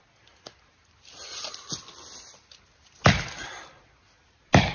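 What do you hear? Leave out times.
Axe chopping into wood.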